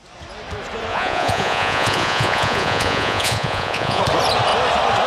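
NBA arena game sound: a basketball being dribbled on the hardwood court over crowd noise that builds toward the end. It opens with a dead drop to silence for about half a second before the sound fades back in.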